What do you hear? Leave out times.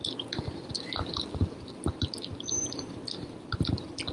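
A pug gnawing on a hard chew, its teeth making irregular small clicks and scrapes against it, with wet mouth sounds in between.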